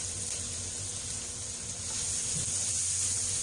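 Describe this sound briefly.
Beef ribs and onions sizzling in a hot pan while a spatula scoops and scrapes them out, with scattered clinks and scrapes of the spatula against the pan.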